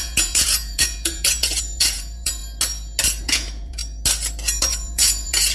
Sound effects > Objects / House appliances
WEAPSwrd-Samsung Galaxy Smartphone, CU Swords Fighting Nicholas Judy TDC
Phone-recording, knife